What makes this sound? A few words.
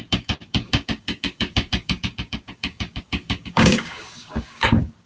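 pen on paper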